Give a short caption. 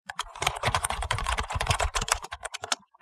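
Fast typing on a mechanical keyboard.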